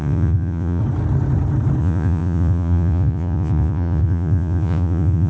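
Boat's outboard motor running steadily at low trolling speed, a constant low drone, with a few faint clicks over it.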